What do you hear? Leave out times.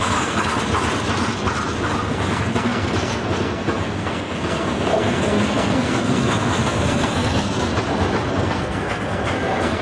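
Freight cars rolling past at close range: a steady rumble and clatter of steel wheels on the rails.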